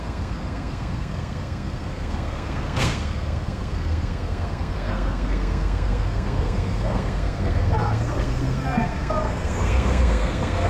wissembourg: rue du pied de boeuf - the city, the country & me: siren of an approaching ambulance
the city, the country & me: october 15, 2010
Wissembourg, France, 15 October 2010